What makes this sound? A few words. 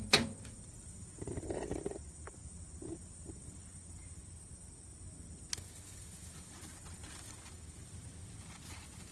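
handling noise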